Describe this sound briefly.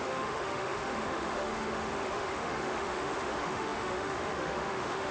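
Steady, even roar of a Blue Origin New Shepard rocket in powered ascent, engine noise and rushing air picked up by a camera mounted on the booster.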